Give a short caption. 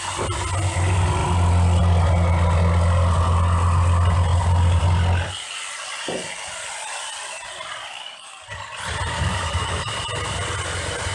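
Corded DeWalt jigsaw running and cutting through wood pallet boards with a steady motor whine.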